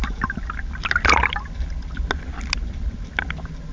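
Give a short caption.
Muffled underwater sound picked up through a GoPro's waterproof housing: a steady low rumble of moving water with irregular clicks and knocks.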